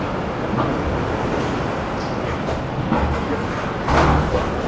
sound of waves under the pier. this harbour was destroyed by heavy winter storms years ago, shortly after it was built. it's supposedly the smallest harbour of the world.